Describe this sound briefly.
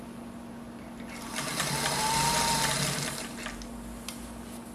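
Vintage Singer electric sewing machine stitching quilting lines through the layers of a quilt.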